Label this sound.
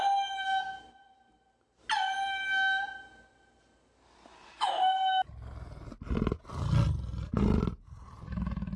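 animal calls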